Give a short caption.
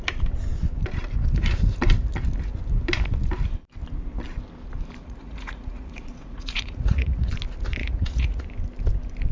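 Close-up chewing of masala rice eaten by hand, with many small mouth clicks. A steady low hum runs underneath.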